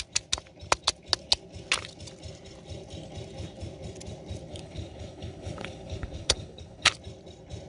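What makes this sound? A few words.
bottles, snail shells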